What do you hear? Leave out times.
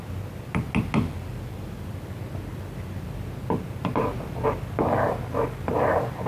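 A spoon stirring thick chocolate rice porridge in a pot, scraping and knocking irregularly against the pot's sides and bottom.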